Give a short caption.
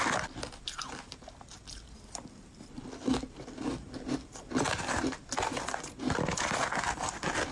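Ice dusted with matcha powder being bitten and crunched, mouthful after mouthful, close up: clusters of sharp crackling crunches with short quieter pauses between bites.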